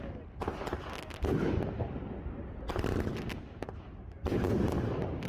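A 500-gram consumer fireworks cake firing shots into the air: about four volleys of sharp bangs, several in quick succession in each volley, each trailing off into an echoing rumble.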